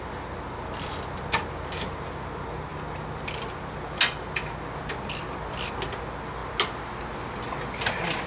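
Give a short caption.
Hand tools and steel brake hardware clinking and tapping irregularly during work on a rear disc brake assembly.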